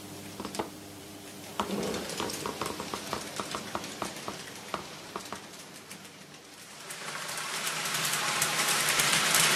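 N-scale model train running on its track. The coaches' wheels click over the rail joints, several clicks a second. From about seven seconds in, a steady rolling hiss with fine clatter rises and gets loud as the train headed by the freshly serviced tank locomotive 65 018 comes round the curve towards the microphone.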